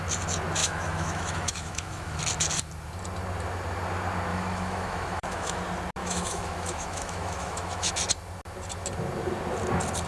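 400 grit emery paper drawn back and forth between the breaker points of a 3.5 hp Briggs & Stratton engine, making short repeated scratching strokes in several bursts. The paper is cleaning the contact faces of points that were not sparking.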